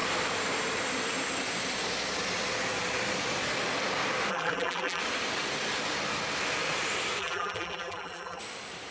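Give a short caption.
Two coupled DB Regio diesel multiple units (Alstom Coradia LINT 41) pull away from the station and pass at close range.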